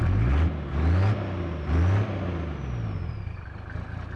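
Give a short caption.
Mercedes-Benz W124 300D turbo's OM603 turbodiesel straight-six running with no exhaust silencer.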